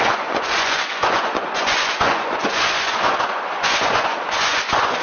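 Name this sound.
fireworks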